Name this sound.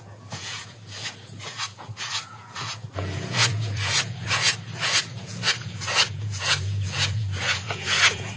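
dough handling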